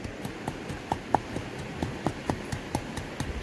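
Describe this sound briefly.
Wooden pestle pounding chillies and salt in a small mortar.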